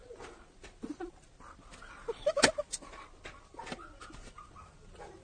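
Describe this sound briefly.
Eating straight from plates without hands: irregular mouth noises and clicks as faces press into food on the plates.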